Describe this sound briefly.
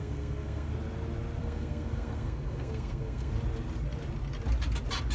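Diesel engine of an SDLG wheeled excavator running steadily as the machine drives, heard from inside the cab as a deep rumble.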